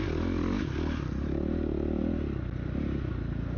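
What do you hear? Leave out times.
Off-road motorcycle engine running and revving up and down as it is ridden in a race, heard close up from a camera on the rider or bike.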